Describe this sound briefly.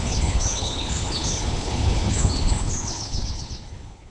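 Outdoor ambience of small birds calling in short chirps and trills over a steady low rumble.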